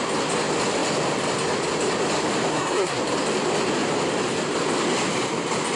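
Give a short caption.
New York City subway 6 train of R62A cars running along the elevated tracks, a steady rumble and rattle of steel wheels on rail.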